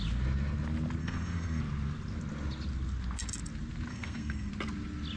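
An engine running, its pitch rising and falling several times, with a few brief high chirps and a sharp click about three and a half seconds in.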